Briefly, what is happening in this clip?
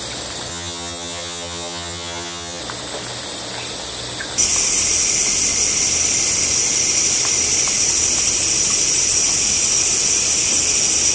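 Chorus of night insects, a steady high-pitched chirring.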